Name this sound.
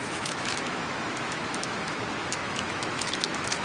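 hiss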